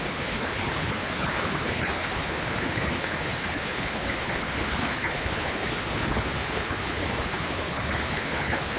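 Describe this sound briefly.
Waterfall plunging into its pool.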